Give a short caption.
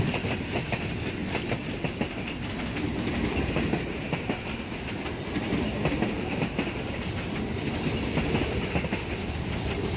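Freight train cars rolling steadily past, a continuous rumble with the wheels clacking over rail joints. The cars are covered hoppers, centerbeam lumber flatcars and boxcars.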